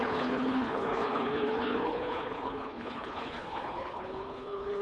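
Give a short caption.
A 2022 Formula 1 car's turbocharged V6 hybrid engine passing at racing speed.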